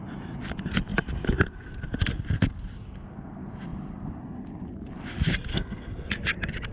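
Handling noise: irregular clicks and knocks as the camera is moved around in a small fibreglass boat, in two clusters with a lull between, over a steady background of wind and water.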